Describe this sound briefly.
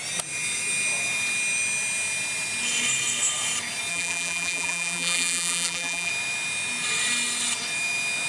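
Homemade hand drill with a 555 DC motor running with a steady high whine, drilling a circuit board with several short hissing bursts as the bit cuts through.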